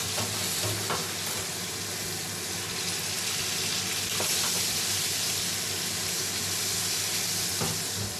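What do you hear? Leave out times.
Pork steaks frying in a shallow pan of sauce, sizzling steadily over a low hum. A few sharp clicks come from the metal tongs touching the pan as the steaks are turned and lifted out.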